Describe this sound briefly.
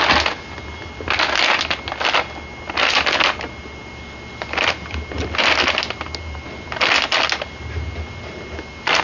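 A cat clawing and scuffling on a rug.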